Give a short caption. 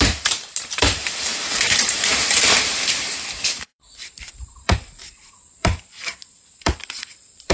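A blade chopping into bamboo.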